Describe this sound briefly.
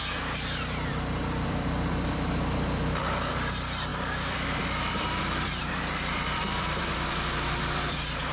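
1953 Detroit Diesel 3-71 two-stroke three-cylinder power unit running steadily, driving the sawmill.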